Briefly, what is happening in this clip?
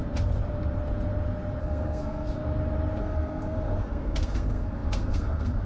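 Mercedes-Benz Sprinter City 45 minibus driving, with a steady low engine and road rumble. Scattered rattles and knocks come from the body over bumps.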